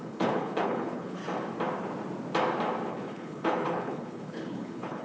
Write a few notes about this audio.
Atomic Weapons Research Establishment derelict building (LAB 1). DPA 4060 pair (30cm spacing) / SoundDevices 702.